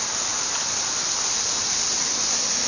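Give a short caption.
Steady high-pitched chorus of insects.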